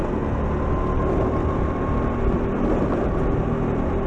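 Go-kart running on track, a steady drone without sharp revving changes.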